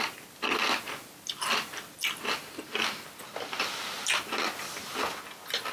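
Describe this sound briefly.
A person chewing hard pork crackling.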